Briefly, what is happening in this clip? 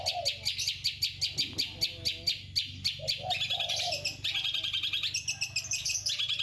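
Long-tailed shrike (cendet) singing loudly and without pause, in fast rolling runs of very rapid repeated high notes, with a few rougher lower notes mixed in.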